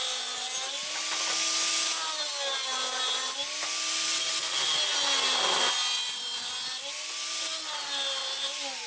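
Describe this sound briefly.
Angle grinder cutting thin-walled square steel tube: a harsh grinding hiss over the motor's whine, the pitch dipping and recovering as the disc bites. A clatter of loose steel pieces follows.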